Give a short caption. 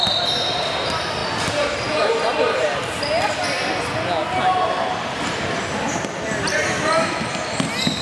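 Basketball game in a large, echoing gym: a ball bouncing on the hardwood and voices of players and onlookers throughout.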